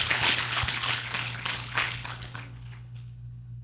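A congregation applauding, the clapping dying away over the first three seconds, over a steady low hum.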